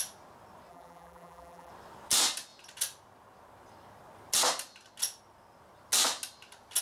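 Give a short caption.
Umarex Smith & Wesson Model 29 CO2 BB revolver firing.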